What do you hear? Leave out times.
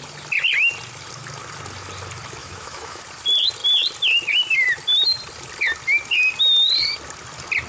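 Oriental magpie-robin (kacer) singing in bouts of quick, varied whistled phrases with short pauses between, over steadily trickling water.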